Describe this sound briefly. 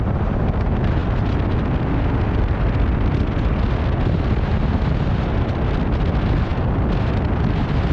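Steady wind rush on the microphone of a motorcycle riding at speed, with the engine running underneath.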